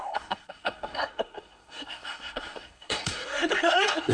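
Two men laughing hard, breathy and stifled at first, with a single sharp slap about three seconds in, followed by louder bursts of laughter.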